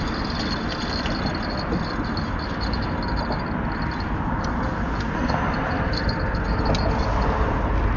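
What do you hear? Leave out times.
Steady rumble of road traffic crossing the bridge.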